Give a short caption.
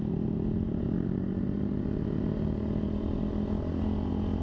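Motorcycle engine running while riding, heard from the rider's seat.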